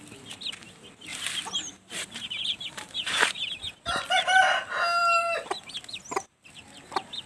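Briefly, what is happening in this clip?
Young chickens peeping and clucking while they feed, with scattered sharp clicks.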